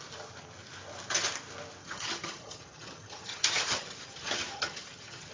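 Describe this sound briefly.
Clear plastic bag crinkling and rustling in short bursts, about six of them, as it is worked open by hand.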